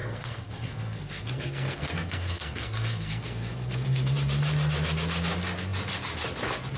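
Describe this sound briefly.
A cloth rubbed back and forth in quick strokes over the grimy, rusted painted hood of a vintage Hoover Junior 119 vacuum cleaner, wiping off the dirt.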